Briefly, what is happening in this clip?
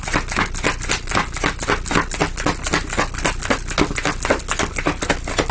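A deck of oracle cards being shuffled by hand, overhand.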